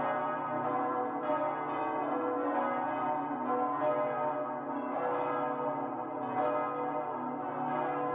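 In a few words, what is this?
church bells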